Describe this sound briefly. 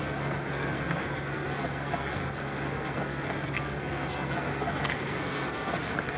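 Inside a car driving on a wet road in heavy rain: steady engine drone and tyre hiss, with raindrops ticking on the windscreen.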